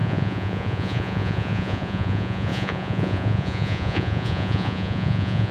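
Honda CR-V's four-cylinder engine idling steadily with a low hum while its cooling system is bled of air after a radiator replacement. A sharp click about two and a half seconds in, and a few faint ticks a second later.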